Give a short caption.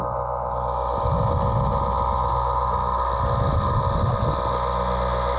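Muffled underwater sound from a camera held below the surface: a low rumble of moving water that swells and fades, under a steady hum of several level tones.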